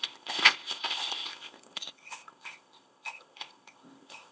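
Dark brown sugar being scooped and packed into a measuring cup: a crunchy, grainy rustle about half a second in lasting about a second, then faint scattered clicks and taps.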